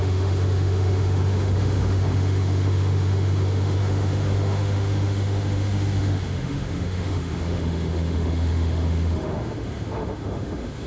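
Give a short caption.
Small motorcycle engine running steadily under way, its pitch stepping down and up several times as the speed changes, with road and wind noise.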